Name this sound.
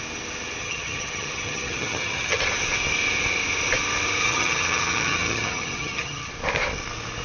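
car engine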